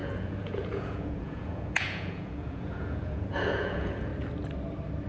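A person drinking from a plastic water bottle, with two short breaths between swallows and a single sharp click about two seconds in, over a steady low background rumble.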